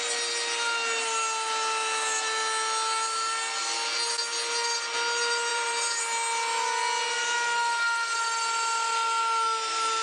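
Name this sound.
router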